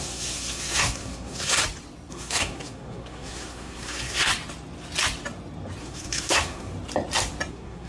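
Chef's knife chopping kale on a wooden cutting board: about nine separate knocks of the blade on the board, spaced unevenly, with leaves rustling as the hands gather the pile.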